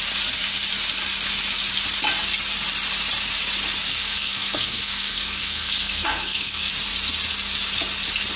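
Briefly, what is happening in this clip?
Masala-coated pearl spot and other small fish shallow-frying in hot oil, sizzling steadily.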